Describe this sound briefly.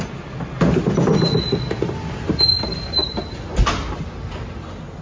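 Kitchen clatter of a plastic tub of grated cheese being dragged and set down on a steel counter: two single knocks.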